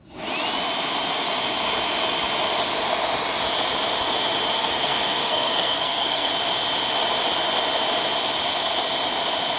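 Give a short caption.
Battery-powered power duster, a cordless blower driving a dust bottle, running steadily with a high motor whine as it blows insecticide dust into a hole in the soil.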